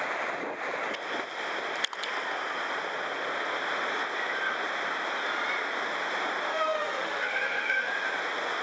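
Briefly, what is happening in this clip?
Water rushing and splashing steadily along a tube water slide as riders in inflatable rings go down it, with faint shouts over the noise.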